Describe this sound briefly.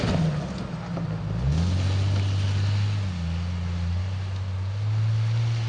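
Lifted Jeep Cherokee's engine revving up and down as it drives through about six inches of snow.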